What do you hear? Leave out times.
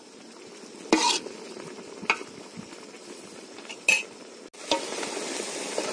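Egg masala gravy sizzling and frying in a large aluminium pot while a metal ladle stirs and scrapes it.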